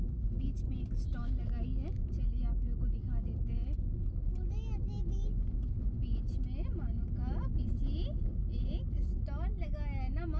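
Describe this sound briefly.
Steady low rumble of a car driving on a road, heard from inside the cabin.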